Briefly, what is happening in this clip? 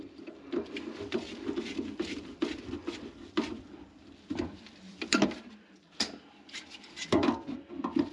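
Irregular knocks, clicks and scraping from working on a kitchen sink's brass drain pipes with gloved hands and tools, during a job to clear a grease-clogged drain line.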